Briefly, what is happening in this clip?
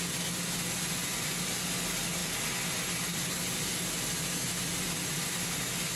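CNC machining center finish-milling hardened SKD61 tool steel (50 HRC) with a 2 mm four-flute carbide corner-radius end mill at 6,000 rpm: a steady whir and hiss of the spindle and cut.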